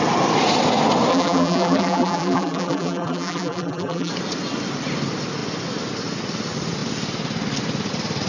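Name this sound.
engine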